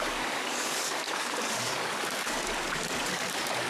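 A small rocky stream flowing steadily, with a few light ticks and splashes in the second half as a small hooked brook trout is brought to the surface.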